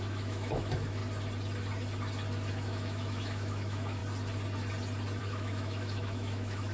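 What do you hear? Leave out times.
1961 Hoover Keymatic 3224 washing machine running mid-cycle: a steady mains hum with water rushing and trickling in the tub.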